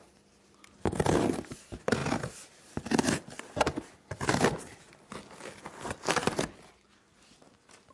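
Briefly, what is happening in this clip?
Shipping labels being peeled and torn off a cardboard box, in irregular ripping and scraping bursts that come in two clusters.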